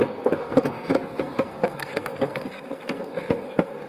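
Longboard wheels rolling on pavement: a steady hum with a rapid, irregular run of clicks and clacks, several a second.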